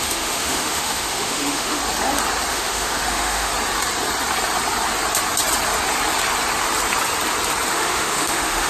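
Steady rushing of a small woodland stream and waterfall, with two short clicks about five seconds in.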